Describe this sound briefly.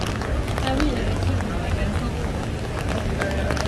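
Footsteps on a wet city sidewalk, with many short irregular taps, over a steady low rumble of street noise and indistinct voices of passers-by.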